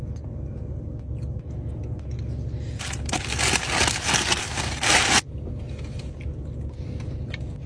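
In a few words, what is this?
paper wrapper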